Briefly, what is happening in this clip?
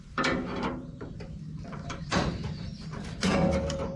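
Hand socket ratchet clicking in quick runs with short pauses as the alternator mounting bolt is tightened down onto a newly machined spacer.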